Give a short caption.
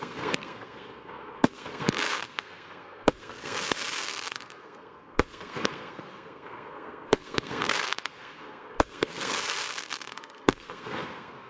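Piromax PXB3501 Tryton consumer fireworks battery, a 36-shot 30 mm category F3 cake, firing its shots one after another.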